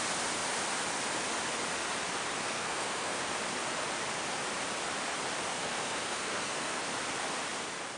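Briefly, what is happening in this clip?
Water of a small waterfall and its rapids rushing down over granite, a steady dense roar of white water.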